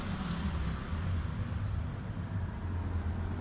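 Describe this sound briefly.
Honda Hornet motorcycle engine running with a steady low hum.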